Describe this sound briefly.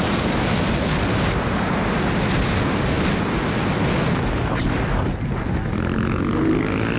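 KTM 250 EXC TPI fuel-injected two-stroke single-cylinder engine being ridden hard, revving up and down through the gears, with several short throttle-offs.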